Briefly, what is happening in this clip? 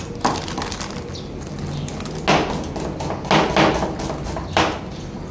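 Kitchen knife chopping red onion on a plastic cutting board.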